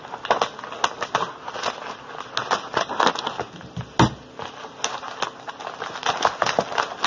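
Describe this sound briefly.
Plastic poly mailer bag being handled and torn open, crinkling.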